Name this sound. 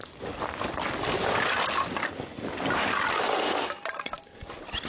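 dishes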